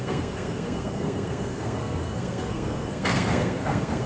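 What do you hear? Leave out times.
New York City subway C train running through a tunnel: a steady rumble of wheels on rails.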